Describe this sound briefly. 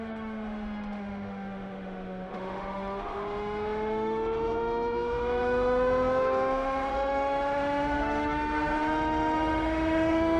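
Suzuki GSR 600's inline-four engine, derived from the GSX-R600's, revving high at speed on the road.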